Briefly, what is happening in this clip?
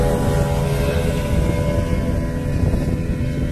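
Speedboat engine passing at speed.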